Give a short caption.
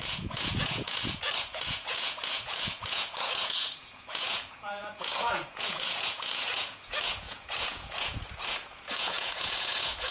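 Replica guns firing rapid strings of sharp, cap-gun-like shots in a skirmish game.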